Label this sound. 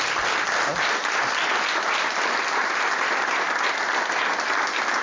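applause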